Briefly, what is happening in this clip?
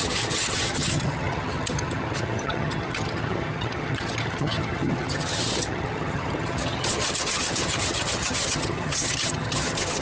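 An applicator pad rubbing oil dye into a tooled leather belt in quick back-and-forth strokes: a steady scratchy swishing that stops briefly several times.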